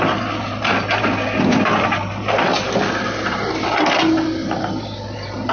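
JCB 3DX backhoe loader working: a steady diesel engine hum with irregular scraping, clattering bursts as the bucket dumps soil and bites into earth, loudest about four seconds in, followed by a brief steady whine.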